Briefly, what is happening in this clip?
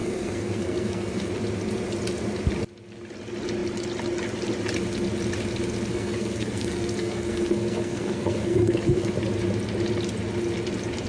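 Breaded pork chops deep-frying in hot oil in a steel wok: a steady sizzle and bubble over a steady hum. A few light clicks from wooden chopsticks knocking against the pan and strainer.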